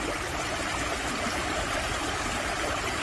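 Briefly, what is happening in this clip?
Shallow rocky stream babbling over stones.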